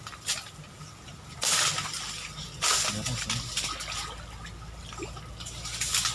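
Splashing and knocking in shallow pond water as branches are handled and someone wades: a few sharp splashes, the two loudest about one and a half and two and a half seconds in, each trailing off in a hiss.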